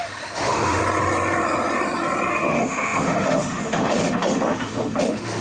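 JCB 3DX backhoe loader's diesel engine running, with a cluster of sharp knocks and rattles through the second half.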